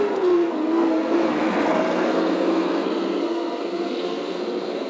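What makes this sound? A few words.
truck engine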